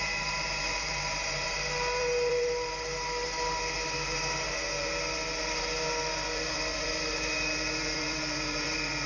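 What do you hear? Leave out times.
Tubular centrifuge running at speed: a steady high-pitched machine whine over a low hum.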